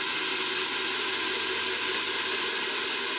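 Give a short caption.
Hilti rig-mounted diamond core drill running with a steady whine.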